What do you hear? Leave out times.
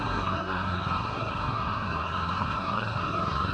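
A small boat's engine running steadily under way.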